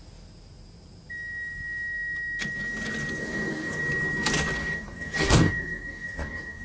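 Stockholm Metro C20 train's doors closing: a steady high warning tone sounds for about six seconds while the sliding doors run shut, ending in a loud thud about five and a half seconds in.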